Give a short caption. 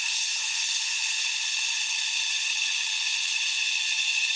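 Steady, high-pitched chorus of cicadas, a dense shrill buzz that holds at one level throughout.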